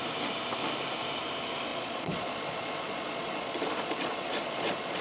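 Steady whir of a small fan with one sharp click about two seconds in and a few faint ticks near the end.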